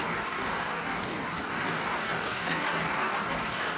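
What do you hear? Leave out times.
Freight train of boxcars rolling past: a steady rumble and clatter of steel wheels on rail.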